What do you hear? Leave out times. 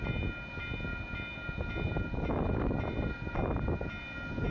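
Bombardier Flexity Freedom light rail vehicles rumbling over a level crossing on their rails, with the crossing's warning bell ringing steadily over them.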